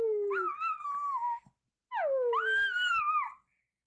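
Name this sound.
dog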